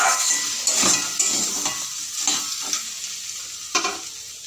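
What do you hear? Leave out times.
Raw crabs and potatoes sizzling in spiced oil in a metal kadai while a spatula stirs and scrapes them against the pan in repeated strokes.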